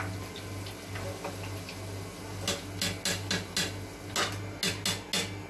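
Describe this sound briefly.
Perforated metal skimmer clinking against the rims of a frying pan and a steel saucepan as fried jalebis are lifted from the oil and dropped in.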